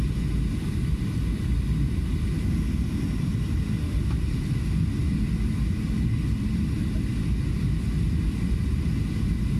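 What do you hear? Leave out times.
Steady cabin rumble of a Boeing 737-800 jet airliner on approach, heard from a window seat beside the turbofan engine: a dense low roar of engine and airflow with a faint steady high whine above it.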